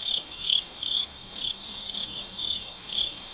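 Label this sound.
cricket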